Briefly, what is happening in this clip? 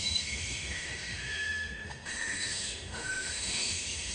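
Freight train rolling past with its wheels squealing on the rails, the high squeal coming and going over a steady low rumble.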